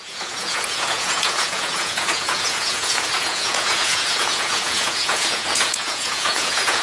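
Steady outdoor background noise with faint bird chirps, and a single sharp click about five and a half seconds in.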